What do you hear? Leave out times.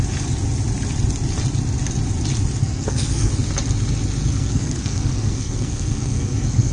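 Slices of kebab meat frying in a stainless steel pan, sizzling steadily over a low rumble, with a few short clicks of a plastic spoon stirring against the pan.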